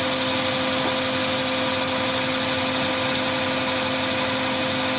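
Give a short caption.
Chinese mini lathe running steadily while its tool takes a cut along a long taper on a steel workpiece, the compound slide fed by a small geared DC motor. A steady hum with a constant high whine.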